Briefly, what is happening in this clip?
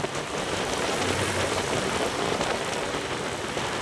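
City road traffic heard from a motorcycle riding in slow traffic.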